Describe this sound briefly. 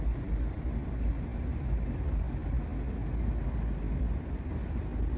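Steady city street ambience: a continuous low rumble of road and rail traffic, with no single event standing out.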